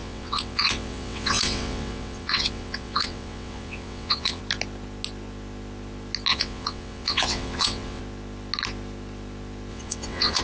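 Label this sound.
dropper bottle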